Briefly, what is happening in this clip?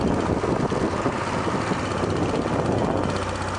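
Small boat engine running steadily with a fast knocking beat while the boat is under way on the water.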